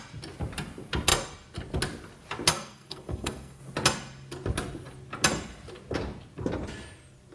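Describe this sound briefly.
High-lift jack being pumped to lower a load.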